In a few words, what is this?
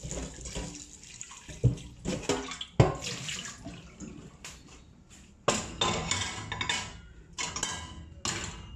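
kitchen sink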